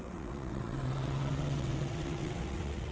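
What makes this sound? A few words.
vehicle engine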